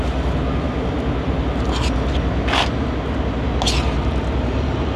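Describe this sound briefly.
Low rumble of idling trucks with a few sharp clicks.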